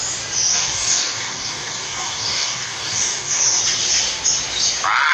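Birds calling: faint high chirps scattered throughout, and one louder, harsh call about four and a half seconds in.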